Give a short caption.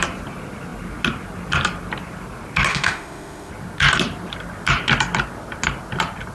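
Typing on a computer keyboard: quick runs of key clicks in bursts, broken by short pauses, with a few single harder keystrokes standing out.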